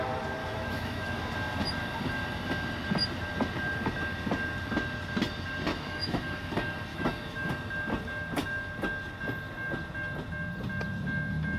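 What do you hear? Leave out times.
Amtrak passenger train's locomotive horn sounding the grade-crossing signal, two long blasts, a short one and a final long one, while the stainless-steel passenger cars roll past. After the horn stops, the rear cars' wheels clack over rail joints in a steady run of clicks until the last car passes.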